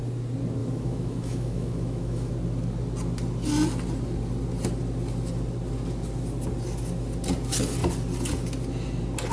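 Light clicks, taps and brief scrapes of thin model-kit lattice pieces being handled and pressed together, scattered irregularly over a steady low hum.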